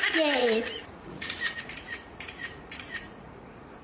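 A run of faint, light clicks at irregular spacing, some ten or so over about three seconds, starting about a second in.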